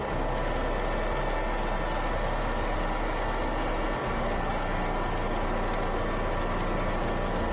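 Robot vacuum cleaner running: a loud, steady whir of its motor and brushes with a constant hum.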